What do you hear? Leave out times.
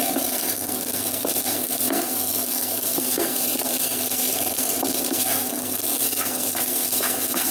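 Fried rice with dried fish and green chilies sizzling in a nonstick frying pan while a wooden spatula stirs and tosses it, with frequent light knocks and scrapes of the spatula against the pan.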